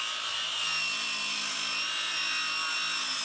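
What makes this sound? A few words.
circular saw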